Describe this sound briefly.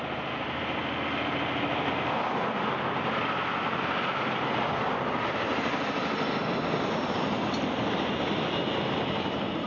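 Diesel engine and tyres of a cab-over prime mover pulling a road train of two bulk tanker trailers. The sound grows louder as it pulls away and comes past, and a high whine rises and falls several times.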